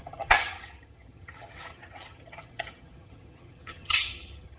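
Sharp plastic clicks and handling knocks as the battery cover is worked off a small plastic 1989 Coca-Cola vending-machine AM/FM radio. There is one loud click about half a second in, a few lighter clicks after it, and another sharp click about four seconds in as the cover is set down on a tile floor.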